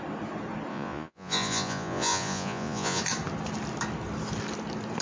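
Raw chicken pieces being mixed by hand with spice powders in a stainless steel bowl: irregular wet squelches, scrapes and sharp knocks of the pieces against the metal bowl, the loudest knock about five seconds in. It is preceded by a second and a half of faint steady hiss.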